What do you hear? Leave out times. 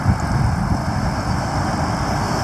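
1950 Chevrolet 3100 pickup's straight-six engine running as the truck drives slowly toward the microphone, getting a little louder as it nears.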